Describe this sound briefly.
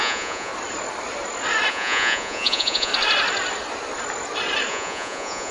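Tropical jungle birds calling over a steady background hiss: scattered whistles and calls from several birds.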